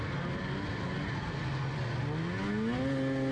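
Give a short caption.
Snowmobile engine running under way, its pitch shifting with the throttle.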